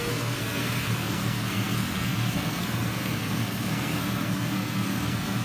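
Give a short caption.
A steady low machine hum with an even hiss over it, holding constant throughout.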